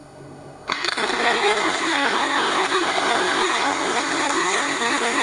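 Aluminium MIG welding arc from a Miller Spoolmate 150 spool gun. It strikes about half a second in, after a short pause with only a low hum, and then runs steadily as a bead is laid, with the wire feed turned down slightly.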